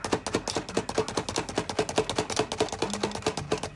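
Hand-operated Progressive food chopper being worked fast on onion: a rapid, even run of sharp clacks, about six or seven a second, as the blades cut.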